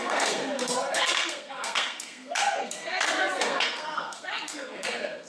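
A congregation clapping in scattered, irregular claps, with voices calling out among them. The clapping and calls die down toward the end.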